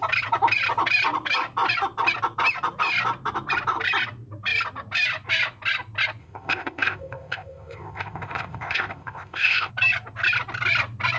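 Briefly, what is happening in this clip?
Chukar partridge calling.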